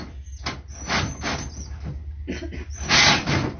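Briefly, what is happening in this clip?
Cordless drill with a hole saw cutting up through a school bus's ceiling and roof, run in many short, irregular bursts with a thin high whine at times. The saw keeps grabbing and snapping, so the cut goes slowly.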